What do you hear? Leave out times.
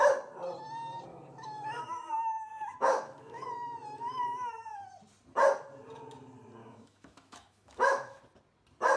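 Blue Staffordshire Bull Terrier vocalising.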